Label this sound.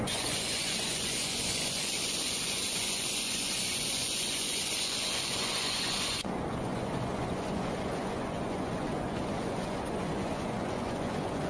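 stone saw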